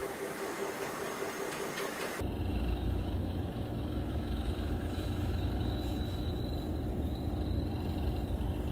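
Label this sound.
cat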